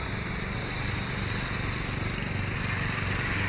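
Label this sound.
RC plane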